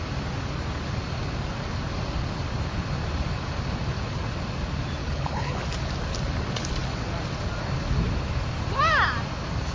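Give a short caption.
Steady outdoor background noise dominated by a low rumble.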